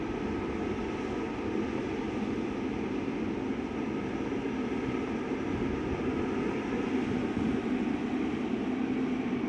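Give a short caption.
Boeing 777-300ER's GE90 turbofan engines running at taxi idle, a steady jet noise with faint steady whining tones above it.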